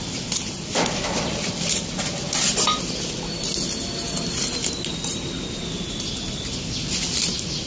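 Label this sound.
kitten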